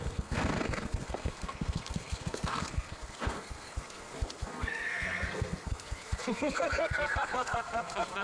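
Hoofbeats of several ridden horses, a dense run of knocks, with horses whinnying over them. The longest whinny comes near the end and lasts about two seconds, its pitch quavering up and down.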